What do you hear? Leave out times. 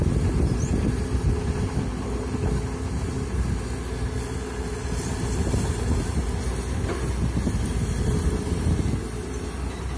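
Komatsu PC200 hydraulic excavator's diesel engine running steadily under load as the machine digs into a soil pile.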